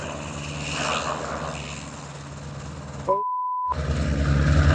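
Helicopter's engine and rotor running steadily, with an even blade chop, as it flies low. About three seconds in, the sound cuts out for half a second under a short steady beep. It then comes back louder.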